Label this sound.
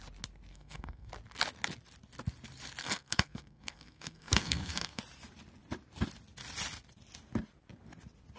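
shrink-wrap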